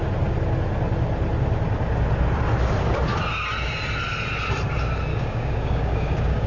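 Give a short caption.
Steady engine and road noise inside the cab of a large truck or bus.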